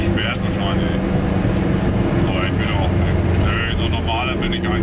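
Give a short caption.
Goggomobil's air-cooled two-stroke twin engine running steadily under way, heard from inside the small car.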